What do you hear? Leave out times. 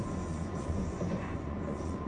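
Inside a Class 399 tram-train running along the line: a steady low rumble of wheels on rail and running gear.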